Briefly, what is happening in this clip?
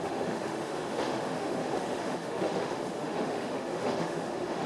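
Yoro Railway electric train running along the line, heard from inside the rear cab: a steady rumble of wheels on rail.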